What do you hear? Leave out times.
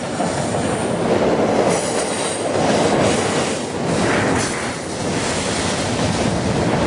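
Double-stack intermodal freight train rolling past close by: a steady rumble and rattle of the container well cars, with high wheel squeals coming and going.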